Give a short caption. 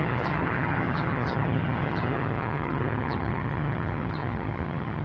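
Street traffic.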